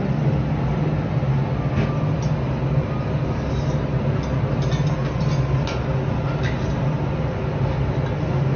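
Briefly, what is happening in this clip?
Metal knife, fork and spatula clicking and scraping on a steel teppanyaki griddle while meat is cut and moved.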